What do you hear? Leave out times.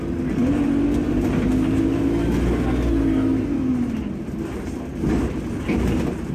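Single-deck bus heard from inside the passenger saloon: engine and road rumble.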